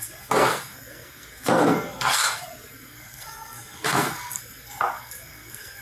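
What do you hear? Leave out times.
Wet sourdough bread dough slapped down onto a tabletop again and again as it is worked by hand.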